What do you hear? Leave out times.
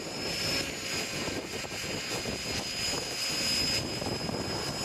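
700-size radio-controlled scale helicopter (Airwolf body) spooling up.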